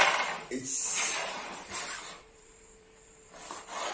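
A carrom striker is flicked with a sharp click, followed by about two seconds of hissing as the striker and coins slide across the powdered carrom board. Near the end comes a shorter rasp as the striker is slid into place for the next shot.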